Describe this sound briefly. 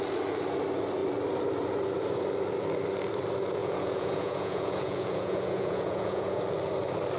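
Hughes 500E (MD369E) helicopter's rotor and turbine engine running steadily as it flies low overhead.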